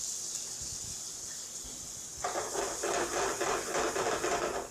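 Heavy cream sizzling as it hits a hot frying pan of beef drippings on a gas burner. About halfway through, a louder rattling stretch as the pan is moved on the burner, stopping just before the end.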